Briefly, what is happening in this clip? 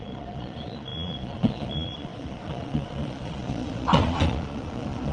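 Meitetsu electric commuter train pulling in along the platform, growing louder as it nears.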